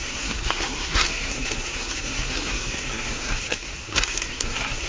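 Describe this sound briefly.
Giant Trance mountain bike ridden fast down a dirt trail: continuous tyre noise with the chain and frame rattling and scattered sharp clicks, and a heavy low rumble of wind on the camera's microphone.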